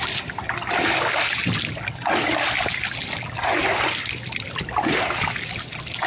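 River water splashing as a child scoops it up with both hands and flings it back into the shallows, a splash about every second.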